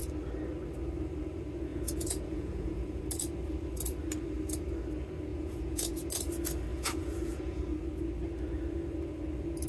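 Scissors snipping through a strip of cotton lace in scattered, faint cuts, with a louder snip near the end.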